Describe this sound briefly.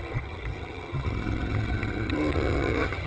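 GasGas dirt bike engine revving up and down again and again as it rides a rough trail. Frequent short knocks and rattles come from the bike crossing bumps.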